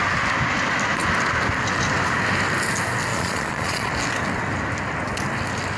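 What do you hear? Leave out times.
Small child's bicycle rolling along a concrete sidewalk: a steady hiss of tyres on concrete that slowly fades as the bike pulls away, with a few light clicks.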